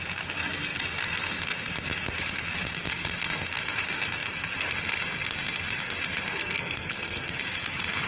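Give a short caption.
Stick (shielded metal arc) welding on steel: the electrode's arc crackles and sizzles steadily.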